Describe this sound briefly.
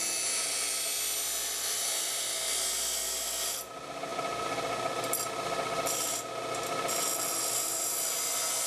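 Bench grinder's abrasive wheel grinding a steel knife blade, a loud steady grinding noise over the motor.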